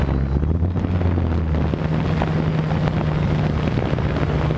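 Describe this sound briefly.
Multirotor drone's electric motors and propellers humming steadily, heard close up, the pitch stepping up and down now and then as the drone manoeuvres.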